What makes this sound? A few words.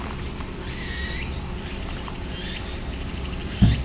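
bird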